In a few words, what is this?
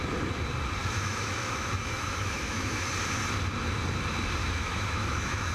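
wind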